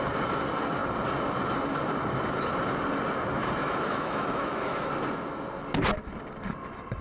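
Moscow Metro train running through a tunnel: a loud, steady rumble and roar with a faint, steady high hum. About six seconds in there is one sharp click, after which the sound is much quieter, with a few soft knocks.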